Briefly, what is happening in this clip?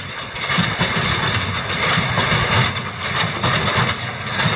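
New Holland 68 small square baler running as it picks up and packs hay, a steady mechanical clatter with irregular knocks.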